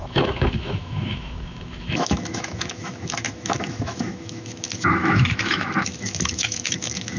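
Soft butter slime made by mixing Play-Doh into a slime base, squished, pressed and squeezed by hand: faint, sticky squishing with many small rapid clicks and pops, busier from about one and a half seconds in.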